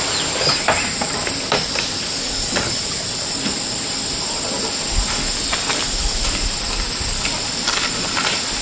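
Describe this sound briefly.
Steady high-pitched insect chorus, crickets or cicadas trilling without a break.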